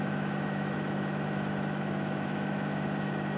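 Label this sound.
lorry engine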